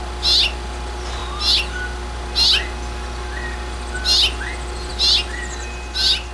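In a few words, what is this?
parrot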